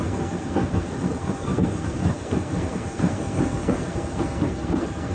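Panasonic VX6 front-loading washing machine in its main wash: the drum turns and the laundry tumbles with irregular soft thuds several times a second over a steady machine hum.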